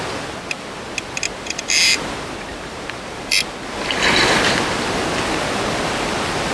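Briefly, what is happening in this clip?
Hardy Duchess fly reel's drag clicking off line in short bursts as a hooked Atlantic salmon pulls against the bent rod: several quick runs of rattling.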